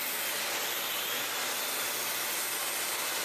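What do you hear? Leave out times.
Dyson DC39 canister vacuum running steadily while its wand and floor tool pick dirt up off the floor.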